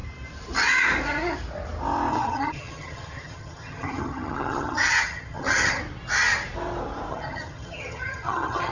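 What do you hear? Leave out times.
Domestic cats yowling in a string of drawn-out calls, the caterwauling of tomcats around a female cat in heat.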